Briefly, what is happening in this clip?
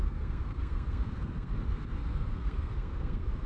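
A car driving along a road, heard as a steady deep rumble of road and wind noise with no distinct engine note.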